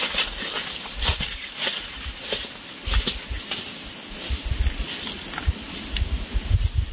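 A steady, high-pitched drone of insects, with irregular crunches and rustles of dry leaf litter underfoot.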